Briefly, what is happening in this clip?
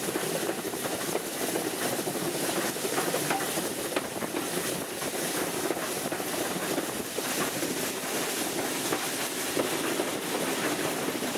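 Steam locomotive running along the track, a steady noise of wheels on rails and working steam.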